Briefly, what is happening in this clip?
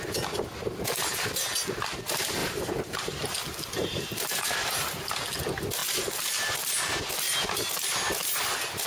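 Shotgun fired repeatedly at steel plate targets, with the plates clanging and briefly ringing when hit.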